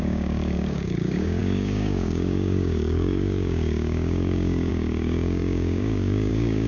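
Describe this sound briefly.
Enduro motorcycle engine being ridden through snow, its revs rising and falling over and over as the throttle is worked.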